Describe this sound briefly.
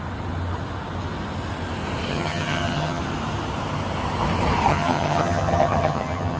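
City street traffic.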